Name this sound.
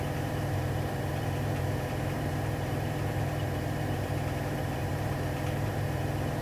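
washing machine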